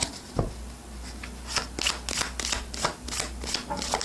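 A deck of oracle cards being shuffled by hand: sharp snaps and slaps of cards, a few at first, then a regular run of about three a second from about two seconds in.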